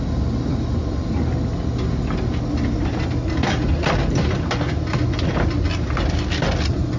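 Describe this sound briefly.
Metal spoon knocking against a stainless steel pot while stirring thick mashed potatoes.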